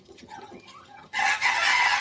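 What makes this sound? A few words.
rooster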